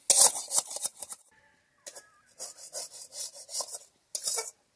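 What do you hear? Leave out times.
Flat metal spatula scraping the inside of a metal wok (karahi) in a series of rasping strokes with short gaps between them.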